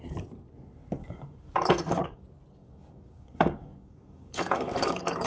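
Tools being handled on a wooden workbench: a few separate knocks and clicks and a short clatter, then, near the end, a longer jingling clatter of loose steel countersink drill bits being spread across a wooden board.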